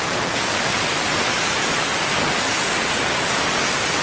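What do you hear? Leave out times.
Handheld compressed-air spot sandblaster blasting rust from a car roof's edge: a steady hiss of air and abrasive grit.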